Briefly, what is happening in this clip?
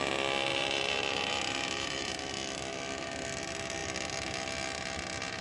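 Motor vehicle engines running: a steady low engine hum.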